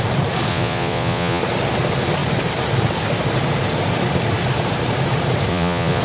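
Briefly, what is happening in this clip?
Steady rushing of water flowing through an irrigation channel from a culvert.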